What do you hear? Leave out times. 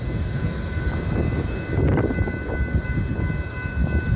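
Freight train of tank cars rolling away on the rails.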